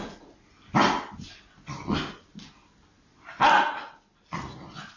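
Spaniel puppy giving a few short barks and growls in separate bursts, the loudest a little past halfway, frustrated at a beef bone it cannot get hold of.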